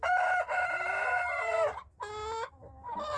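A young rooster crowing: a short opening note, then one long held note that drops in pitch at its end, followed by two shorter calls.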